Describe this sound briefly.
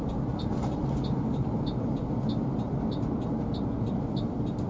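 Steady engine and road noise heard inside the cabin of a three-axle coach running at speed.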